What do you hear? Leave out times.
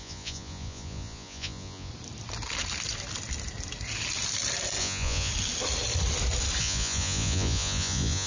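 Water running from a Kärcher multifunction garden-hose spray gun.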